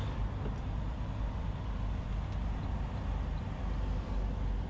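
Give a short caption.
Semi truck's diesel engine running at low speed, heard from inside the cab as a steady low rumble while the rig is maneuvered.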